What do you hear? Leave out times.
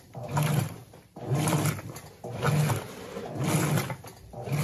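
Electrolux LB12Q top-loading washing machine agitating bath towels in soapy water.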